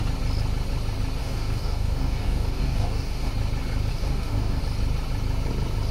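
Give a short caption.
Car engine idling steadily, a low, even hum.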